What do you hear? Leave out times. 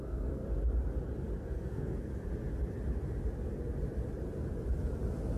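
Blizzard wind buffeting the microphone: a steady low rumble with a couple of stronger gusts.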